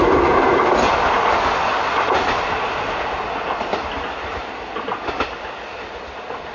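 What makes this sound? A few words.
train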